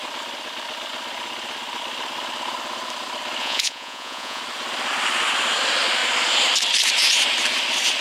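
Dirt bike engine idling steadily, then a sharp click about three and a half seconds in after which the engine note is gone, as the bike is shut off. Then rustling and clicks close to the microphone as a gloved hand comes up to the helmet camera.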